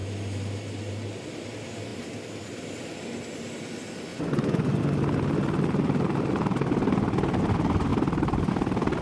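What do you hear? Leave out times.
Boeing AH-64 Apache twin-turboshaft attack helicopter running on the ground: the rotor beats steadily under a high turbine whine that rises slowly.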